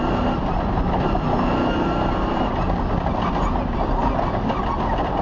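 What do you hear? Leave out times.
Cross-country rally car's engine running hard through a special stage, its pitch rising and falling with throttle and gear changes.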